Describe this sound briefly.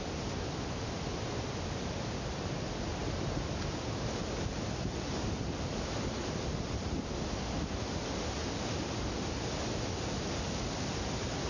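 Steady, loud rushing of a large waterfall's falling water, an even noise with no breaks.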